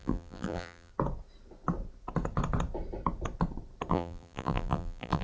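Stylus tip tapping on a tablet screen while handwriting, a faint, irregular run of light clicks that comes thicker from about halfway through.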